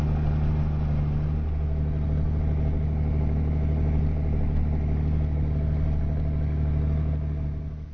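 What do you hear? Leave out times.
John Deere 4755 tractor's diesel engine running steadily under heavy load, pulling a five-furrow reversible plough through the soil, heard from inside the cab.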